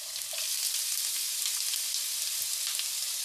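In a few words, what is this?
frying food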